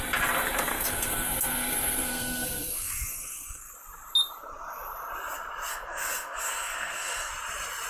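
Hot air rework station blowing a steady hiss with a low hum while solder balls on a BGA chip are reflowed. The hot air cuts out about two and a half seconds in, leaving a faint hiss and a few light clicks.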